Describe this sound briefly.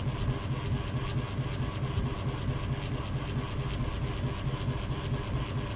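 Wobbling ceiling fan running steadily, with a fast, even rattle over a low hum: noise from the fan being out of balance.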